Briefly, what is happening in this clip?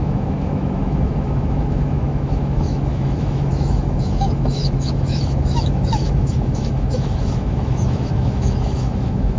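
Steady low rumble and drone of a car cabin on the move.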